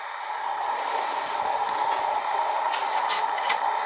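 A steady mechanical whir that strengthens about half a second in, with a few faint clicks.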